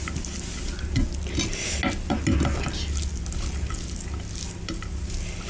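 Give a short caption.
Fingers mixing and squishing cooked rice and fried fish on a plate, a soft wet crackle.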